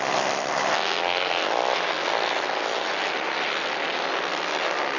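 Several 150 cc racing kart engines buzzing at high revs, overlapping, their pitch rising and falling.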